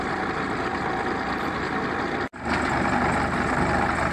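Engine of a two-wheel walking tractor with a rotary tiller running steadily at idle. The sound cuts out for an instant about halfway through.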